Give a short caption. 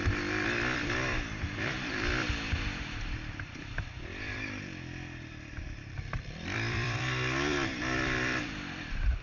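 Motocross dirt bike engine revving up and backing off over and over as the bike is ridden round the track, with rising pitch on each pull. Scattered low thumps come through the helmet-mounted microphone.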